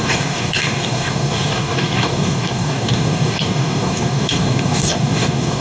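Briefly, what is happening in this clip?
Chewing of sautéed cabbage and smoked turkey.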